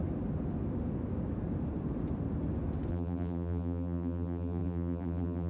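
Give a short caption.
Airbus A320ceo cabin noise in flight: a steady, even, low-pitched rush of engine and airflow noise heard from a window seat over the wing.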